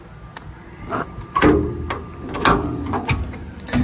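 A steel service-body compartment door being unlatched and swung open: a few light clicks, then two loud metal clunks about a second apart, each with a brief ring.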